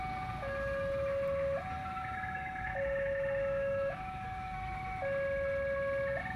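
Railway level-crossing warning alarm sounding its two-tone signal, a higher and a lower tone alternating about once a second, warning that a train is approaching and the barriers are down.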